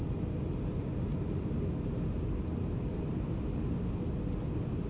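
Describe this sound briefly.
Steady in-flight noise of an Airbus A319-100 heard from inside the aircraft: a loud, even rush of airflow and engine noise with a low drone and faint steady tones above it, unchanging throughout.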